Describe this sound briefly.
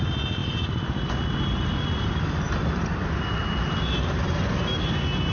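Busy road traffic at a city intersection: engines of motorbikes, cars and a bus running close by in a steady, loud rumble.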